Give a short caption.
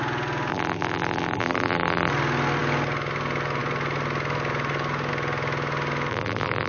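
Small gasoline engine driving a hot-air balloon inflator fan runs steadily.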